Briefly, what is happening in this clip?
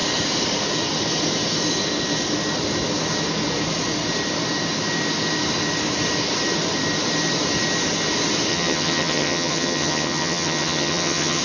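Allison T56 turboprop engines of a P-3 Orion running on the ground: a steady turbine whine with several high tones over a propeller hum.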